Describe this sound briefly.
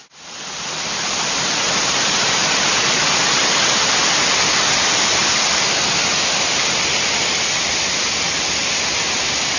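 Steady rush of a mountain creek falling over rock ledges and cascades.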